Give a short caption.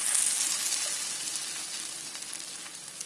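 Slices of bread toasting in butter and oil in a nonstick frying pan: a steady sizzle with light crackles that slowly fades.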